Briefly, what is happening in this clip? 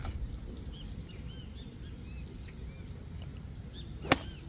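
A golf club strikes a ball.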